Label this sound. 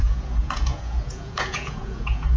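clicks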